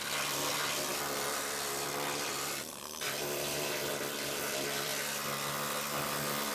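Small pen-shaped handheld power tool running against a car's underbody sheet metal, cleaning grime and old coating out of a spot in the transmission tunnel that a wire brush can't reach; it pauses briefly about two and a half seconds in.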